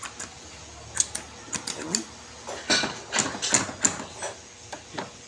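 Metal parts of a forklift starter motor clicking and knocking as the solenoid is handled and fitted onto the starter housing. Scattered clicks at first, a cluster of knocks past the middle, and a quick run of ticks near the end.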